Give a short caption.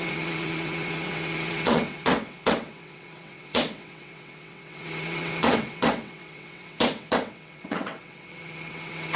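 Hammer blows on wooden planks, coming in quick clusters of two to five strokes with pauses between, over a steady low hum.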